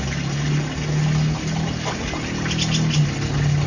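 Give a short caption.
Small aviary songbirds chirping.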